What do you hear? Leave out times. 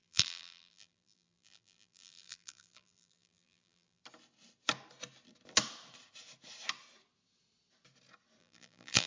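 Cabinet-building work sounds.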